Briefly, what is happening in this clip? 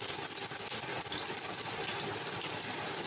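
Tempe strips frying in hot oil in a wok: a steady sizzle of bubbling oil, with a few sharp clicks of a spatula against the pan.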